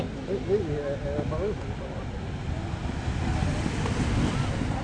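Pack of inline speed skaters rolling by on the track, their wheels making a rushing sound that swells about halfway through and then fades. Wind rumbles on the microphone, with faint voices early on.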